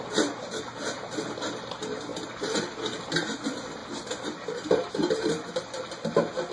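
Several puppies lapping and slurping goat's milk from a bowl, a busy, irregular wet patter with a few short whimpers.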